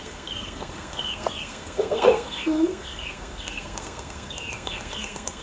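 Birds calling repeatedly, short high-pitched falling chirps a couple of times a second, with a louder, lower cluck about two seconds in.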